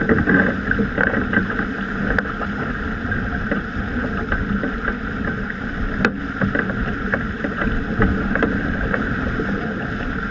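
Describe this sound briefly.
Water rushing and splashing along the hull of a Mini 6.50 racing sailboat heeled and moving fast under sail, with wind buffeting the microphone.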